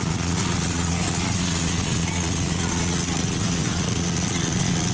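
Motorised outrigger boat (bangka) engine running steadily, loud with a fast low throb, with wash and wind hiss over it; rather noisy.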